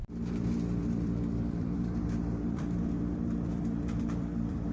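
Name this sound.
combine harvester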